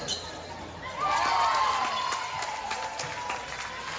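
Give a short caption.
A basketball bouncing on a hardwood gym floor, with sharp knocks and shoe squeaks, under the voices of players and spectators.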